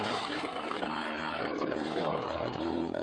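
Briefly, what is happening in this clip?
Vintage motorcycle engines running as the bikes ride round a track, their pitch rising and falling as they accelerate and pass. The sound jumps abruptly several times.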